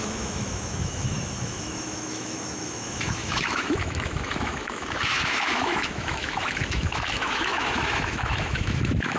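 Rubber boots wading through shallow river water: uneven sloshing and splashing steps that start about three seconds in. Before them, a steady hiss with a high, even drone over it.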